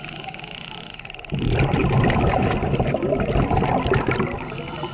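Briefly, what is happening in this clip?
Scuba regulator breathing heard underwater.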